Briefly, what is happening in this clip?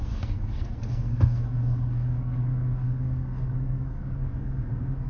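Steady road and tyre rumble with a low hum inside the cabin of a moving Tesla Model 3, an electric car with no engine noise.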